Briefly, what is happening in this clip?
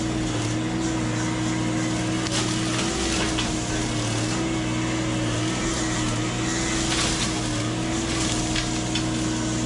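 Diesel engine and hydraulics of a CAT 304 mini excavator running steadily at working speed while a Blue Diamond brush-cutter head mulches, with short cracks and crunches of brush and wood scattered through.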